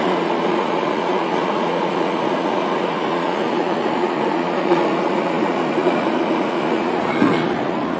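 Steady hum and rush of workshop machinery, with a faint held low tone and a few light knocks spaced through it.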